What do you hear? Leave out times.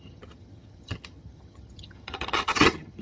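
Small spring-loaded paper snips cutting labels out of a paper sheet: a run of quick sharp snips with paper handling, a quiet stretch.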